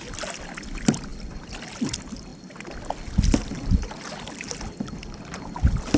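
Canoe paddling: paddle strokes splashing and dripping in the water, with scattered small knocks and clicks. A few louder low thumps come about three seconds in and again near the end.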